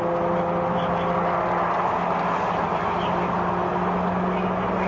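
Steady road-traffic and vehicle noise: a constant wash of tyre and engine sound with a low, even engine hum underneath.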